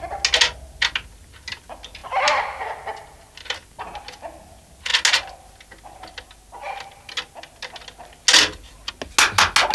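Irregular light metallic clicks and scrapes of lock picks being worked in a door lock, with a few louder clacks near the end as the lock is about to give.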